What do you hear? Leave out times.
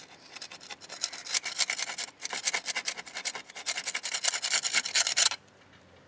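A hand scraper scraping barnacle residue off a boat's painted metal bracket, in quick rasping strokes with a few short breaks. The barnacles have been softened with a barnacle remover, so they scrape off easily.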